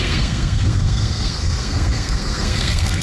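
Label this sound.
water splashing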